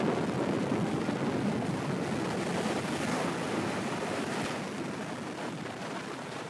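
Ocean surf breaking on rocks: a steady, dense rushing wash of waves that fades away toward the end.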